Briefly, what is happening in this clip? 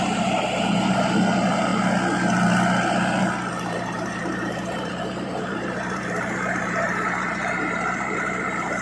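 Diesel engines of a JCB 3DX backhoe loader and a Mahindra Yuvo tractor running steadily together while the backhoe loads soil.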